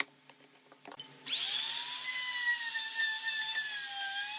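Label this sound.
chisel and router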